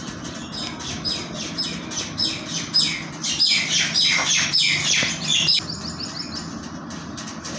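A bird chirping in a rapid run of short, high, falling notes, about three or four a second, growing louder and then stopping abruptly about six seconds in, over a steady low hum.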